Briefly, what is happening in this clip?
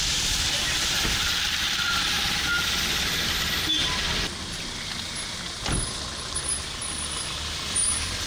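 Road traffic going by on a wet road: cars and motorbikes passing.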